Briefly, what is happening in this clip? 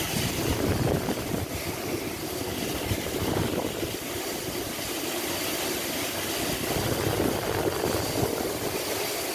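Tropical-storm wind and heavy rain.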